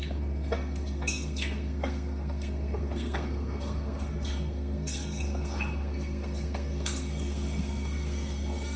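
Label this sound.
tableware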